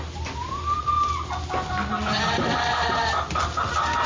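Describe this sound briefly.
Young goat kids bleating.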